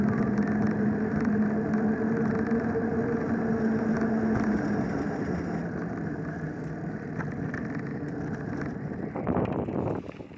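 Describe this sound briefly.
Steady wind and rolling noise on the microphone of a moving bicycle.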